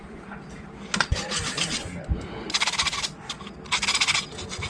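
Copper pipe end being scrubbed clean with an abrasive cloth, in three bursts of quick rasping strokes, to prepare it for a press fitting.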